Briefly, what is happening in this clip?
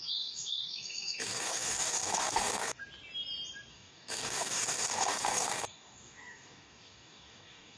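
Wet cement slurry poured from a small metal tray into miniature foundation pits.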